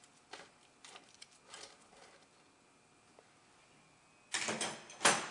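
Light clicks of the battery hold-down bolt being turned out by hand, then a louder scraping rustle of about a second, starting some four and a half seconds in.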